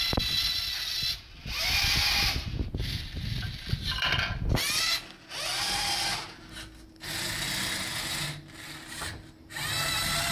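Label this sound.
electric motor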